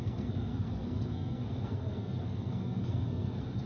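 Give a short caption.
Passenger train coach running along the line, heard from inside the carriage: a steady low rumble of wheels on the track.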